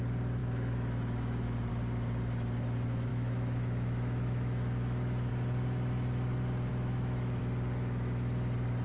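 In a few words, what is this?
truck engine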